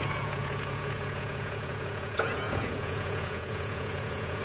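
Ram 3500's 6.7-litre Cummins turbo-diesel straight-six idling steadily, with a single knock about halfway through.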